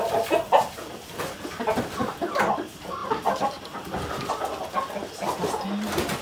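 Several chickens clucking in short, scattered calls as they come into the coop to roost for the night.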